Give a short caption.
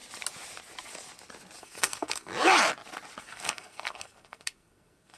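Packing tissue paper and a small black bag crinkling and rustling as they are handled and opened, in irregular bursts with short pauses.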